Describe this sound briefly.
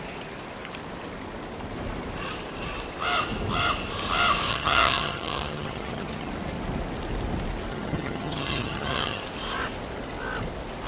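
A large bird calling in two runs of short, harsh calls.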